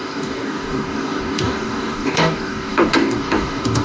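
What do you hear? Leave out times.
Irregular clicks and light knocks of hands working a rubber fuel line and its hose clamps while fitting a new inline fuel filter on a small riding-mower engine, over a faint steady hum.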